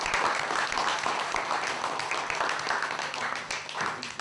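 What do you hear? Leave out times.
Audience applauding.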